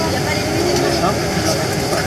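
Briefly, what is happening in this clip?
People talking inside an airliner cabin over steady cabin noise with a high-pitched whine.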